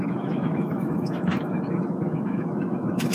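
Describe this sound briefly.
Hands tossing chicken wings in seasoned flour in a bowl: soft, scattered rustles and light taps over a steady low hum.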